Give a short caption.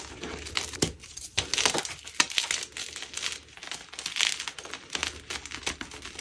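Blocks of dyed gym chalk being crushed: a continual crunching and crumbling crackle, with a few louder snaps as pieces break.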